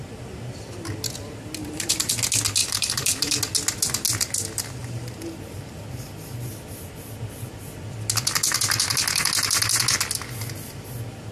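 Aerosol spray paint can being shaken, its mixing ball rattling rapidly inside, in two bursts of about two and a half seconds each, about one and a half seconds in and again about seven and a half seconds in.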